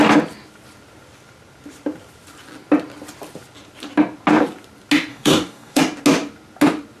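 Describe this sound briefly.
The upper half of a Honda K-series transmission's aluminium case being fitted over the gear shafts and tapped down onto the lower half: scattered metallic knocks and clinks.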